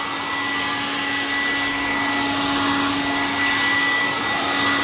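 Remington 1600 hair dryer running steadily, an even rush of air over a constant hum, heating the tablet's screen to soften the adhesive beneath it.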